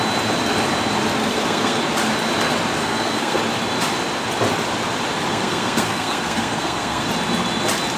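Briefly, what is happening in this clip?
Horizontal flow wrap packing machine running.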